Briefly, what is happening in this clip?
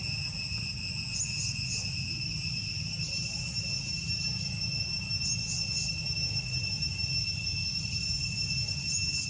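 Insect chorus in the forest.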